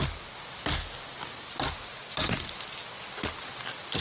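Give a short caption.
Small hatchet chopping into a log.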